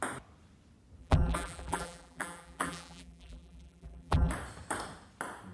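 Table tennis rally: the plastic ball clicking sharply off the rubber-faced bats and bouncing on the table, about a dozen quick hits with a pause of about a second near the start.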